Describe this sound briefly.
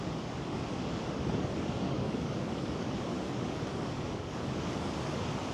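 Rough storm surf breaking offshore and washing in over rocks and sand in a steady rush of foaming water, with wind buffeting the microphone.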